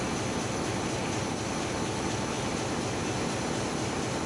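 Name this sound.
engine room machinery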